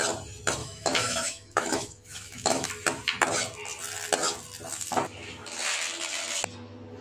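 Steel spoon scraping and clinking against a metal pan while stirring green chillies as they roast: an irregular run of knocks and scrapes.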